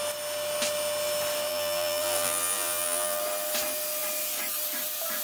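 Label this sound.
vacuum cleaner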